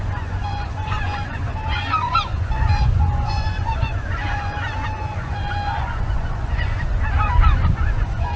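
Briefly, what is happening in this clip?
A flock of greater white-fronted geese calling in flight: a continuous chorus of many short, high-pitched, overlapping honks.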